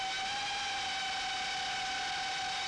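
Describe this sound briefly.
Armattan Gecko 3-inch FPV quadcopter's motors and propellers whining in flight, heard close from the onboard camera. The pitch holds nearly level.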